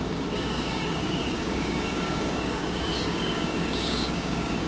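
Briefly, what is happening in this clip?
Steady background hiss with a low hum.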